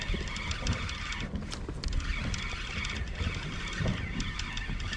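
Steady low rumble and hiss of wind and water around a small fishing boat, with a few faint light clicks.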